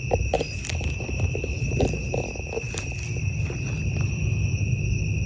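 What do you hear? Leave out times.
Night insects, crickets, keeping up a steady high-pitched trill.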